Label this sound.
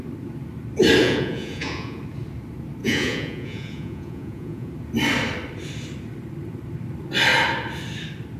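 breathing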